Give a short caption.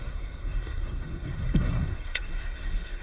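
Water hissing and splashing along the hull of a Walker Bay 10 sailing dinghy under way, with wind buffeting the microphone.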